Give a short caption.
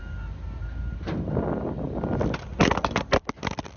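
A truck or heavy-machine engine running.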